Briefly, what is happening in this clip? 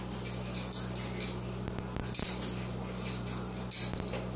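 A cockatoo moving about on its metal perch stand: a scatter of sharp clicks and clinks with a few short rustles, over a steady low hum.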